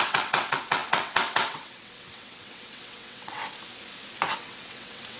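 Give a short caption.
A chef's knife dicing a potato on a plastic cutting board in quick runs of rapid strikes, three runs with pauses and single cuts between them. Chicken pieces sizzle steadily in a frying pan underneath.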